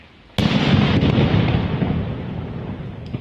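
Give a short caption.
A firework: a short loud hiss as it goes off.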